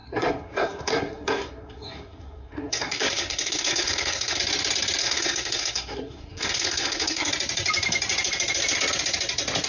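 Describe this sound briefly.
Hand-crank winch of a material lift being turned to raise a beam, its ratchet clicking rapidly and evenly.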